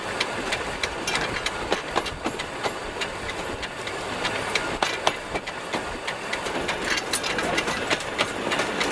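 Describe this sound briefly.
Narrow-gauge steam locomotive rolling along, its wheels running on the rails with a steady rattle and clank from the coupling rods and valve gear, broken by irregular sharp clicks.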